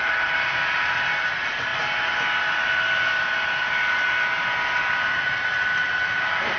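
HO scale model double-stack container train running along the track: a steady whine from the train's motors and wheels on the rails.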